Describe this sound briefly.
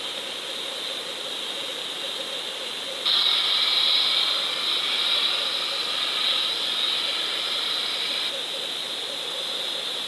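Steady underwater hiss picked up by a submerged GoPro in its housing on the bottom.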